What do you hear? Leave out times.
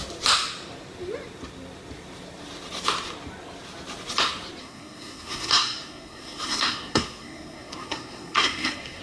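Kitchen knife slicing a white onion on a plastic cutting board.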